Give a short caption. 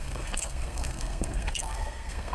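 Eating rice and fish curry by hand from a stainless-steel plate: fingers mixing and scraping the food against the metal, with scattered small clicks, and chewing.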